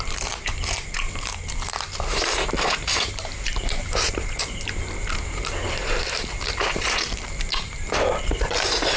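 Close-up eating of river lobster and spicy noodles: a dense run of crunches, crackles and chewing clicks.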